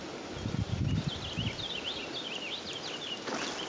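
A small bird singing a quick run of short chirps, with a few soft footsteps about a second in.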